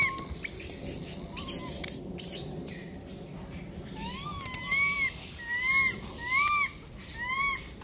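A monkey giving short, arched coo calls, each rising and falling in pitch, repeated about six times in quick succession in the second half, with a couple more near the start.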